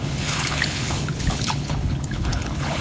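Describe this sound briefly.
Shallow floodwater splashing and trickling as a hand net is worked through flooded grass and fish are grabbed from the water by hand. The splashes come in scattered bursts.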